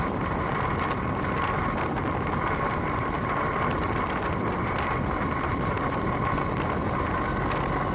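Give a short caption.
BMW R1250GS boxer-twin motorcycle riding at a steady speed, the engine holding an even pitch under wind rushing over the microphone.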